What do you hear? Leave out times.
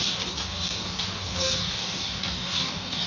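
Water spraying and splattering on a car's windshield, heard from inside the car in an automatic car wash.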